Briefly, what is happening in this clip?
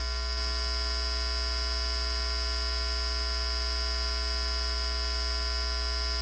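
Steady electrical mains hum with a high-pitched whine from a malfunctioning audio feed, an unchanging set of tones with nothing else in it.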